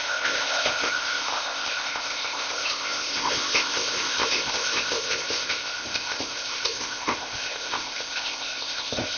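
Green peas and cashews sizzling in hot ghee and oil in a pressure cooker, stirred with a perforated metal ladle that clicks and scrapes against the pot.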